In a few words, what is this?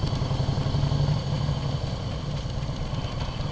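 motorcycle engine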